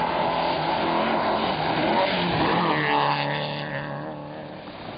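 A rally car at speed approaches and passes by. Its engine note swells and then drops in pitch as it goes past, about two and a half to three and a half seconds in.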